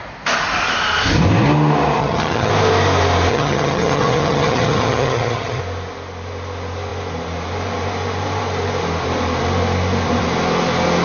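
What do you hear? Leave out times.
Ferrari 458 Speciale's 4.5-litre V8 starting.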